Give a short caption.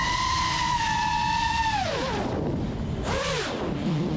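FPV drone's electric motors whining.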